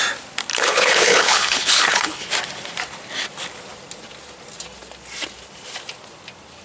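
Handling noise while the oil drain plug on a Ural motorcycle's engine sump is turned out by hand. First a crinkling rustle lasts about a second and a half, then a few faint scattered clicks and taps follow.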